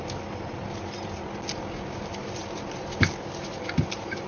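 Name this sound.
rolling pin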